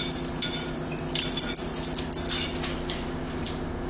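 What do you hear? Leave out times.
Forks clicking and scraping against plates as two people eat.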